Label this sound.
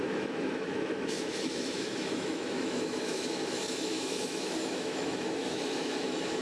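belt grinder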